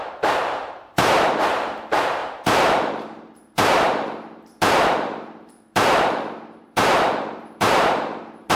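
About a dozen 9mm shots from a Ruger Security 9 Compact pistol firing Federal 124-grain HST hollow points, each report ringing out in the indoor range. The first shots come quickly, about half a second apart, then slow to about one a second.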